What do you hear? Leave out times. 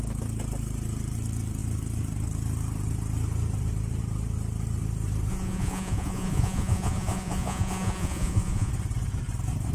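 2013 Arctic Cat XF1100 Turbo snowmobile's turbocharged four-stroke three-cylinder engine running at a steady idle, through a homemade stainless exhaust with a muffler.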